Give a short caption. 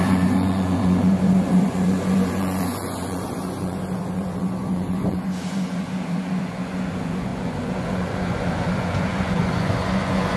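Class 170 Turbostar diesel multiple units at a station.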